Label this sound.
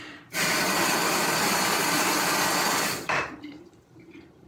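water tap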